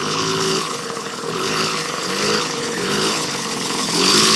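Small gas-engined kids' dirt bike revving up and down about five times as the throttle is worked, the last rev near the end the loudest.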